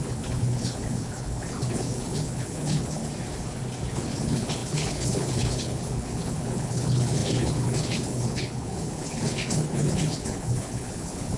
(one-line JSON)
{"title": "Shower rain", "date": "2009-10-04 09:39:00", "description": "A thorough shower in the morning.", "latitude": "52.50", "longitude": "13.45", "altitude": "39", "timezone": "Europe/Berlin"}